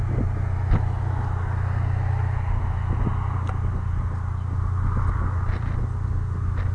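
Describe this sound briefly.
Car engine running steadily at low speed, a low drone.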